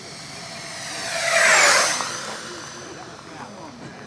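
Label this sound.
RC jet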